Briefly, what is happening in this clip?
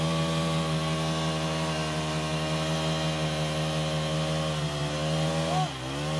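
Engine of a borehole drilling rig running steadily.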